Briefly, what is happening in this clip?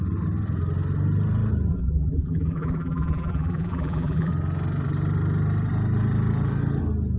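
Auto-rickshaw engine running under way, heard from inside the open cab as a loud low rumble.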